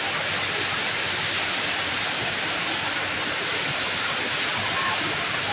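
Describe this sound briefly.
Steady rushing hiss of the HSBC Rain Vortex, a tall indoor waterfall pouring from the roof into its pool, with a faint murmur of voices underneath.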